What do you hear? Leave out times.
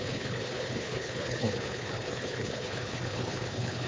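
Used inverter-drive heat pump compressor running on a variable frequency drive with a steady hum and heavy vibration. The compressor had been condemned for excessive vibration, and the owner now suspects it is bad after all.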